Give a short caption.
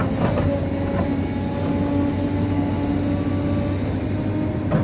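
SANY crawler excavator's diesel engine running under load with a steady hydraulic whine. Irregular sharp knocks and scrapes come from the bucket digging into soil and rocks.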